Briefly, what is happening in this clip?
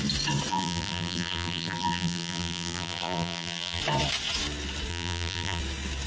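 Hot oil in a wok sizzling as green chillies, spice seeds and sliced onions fry, with many scattered sharp pops and crackles.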